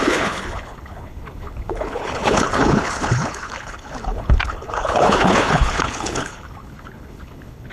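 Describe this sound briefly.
A hooked bass thrashing and splashing at the surface in the reeds as it is fought to the boat, in several loud bursts of splashing.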